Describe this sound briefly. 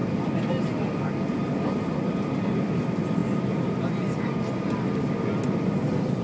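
Steady low rumble of airflow and engines inside the cabin of an Airbus A320 in descent, with a faint steady whine above it. Faint passenger voices are mixed in.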